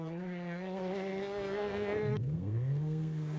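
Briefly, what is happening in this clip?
Rally cars at full throttle passing one after another, engines revving hard and dropping back in pitch at each gear change.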